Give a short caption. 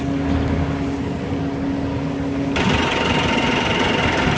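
Steady engine drone of a 16-axle ADDrive heavy-haul transporter moving a massive load, with a constant hum.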